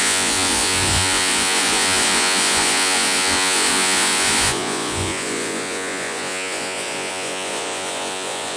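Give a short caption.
Stream water rushing, a steady hiss whose character shifts abruptly a few times.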